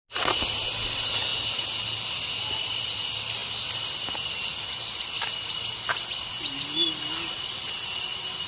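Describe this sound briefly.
Steady chorus of insects trilling in several high, evenly pulsing bands.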